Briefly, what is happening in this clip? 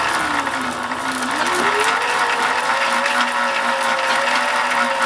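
Zero MX electric motorcycle's motor and chain drive spinning the raised rear wheel under throttle.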